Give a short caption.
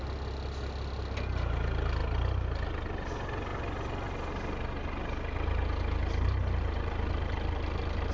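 Diesel engine of a 4x4 trial truck working at low speed as it crawls through a deep rut, its note rising and falling several times. Short hisses come at intervals.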